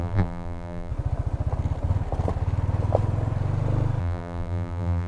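Yamaha motor scooter engine running at low speed, a steady low pulsing, picking up slightly about three and a half seconds in. A few light clicks sound over it as the scooter rolls along a gravel and dirt track.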